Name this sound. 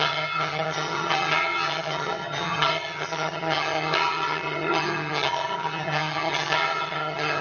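church bell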